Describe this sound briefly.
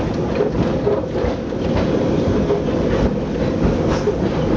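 Sóller tram running along street track: a steady rumble and drone with irregular clicks and knocks from the wheels on the rails.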